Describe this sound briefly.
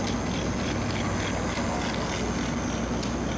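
Battery-powered toy high-speed train running round plastic track: a steady whir from its small motor with a thin high whine, and scattered light clicks and rattles from the wheels on the track.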